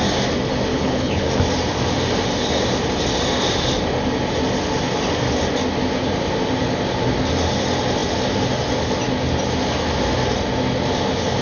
Soundscapes > Urban
Blacksmith nearby 1
Furnace noise. Grinding. Hammering. The blacksmith instructs his apprentice. Some birdsong in the background.
soundscape, ambience, field-recording, blacksmith